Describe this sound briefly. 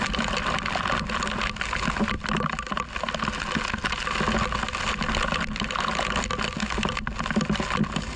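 Heavy rain and tyre spray on a wet road heard from a moving motorcycle, a steady wash of water noise with the motorcycle's engine running underneath.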